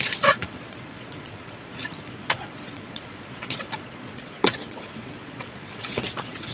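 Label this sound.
campfire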